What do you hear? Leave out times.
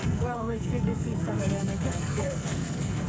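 Motorcycle engines running at low speed, with people's voices over them.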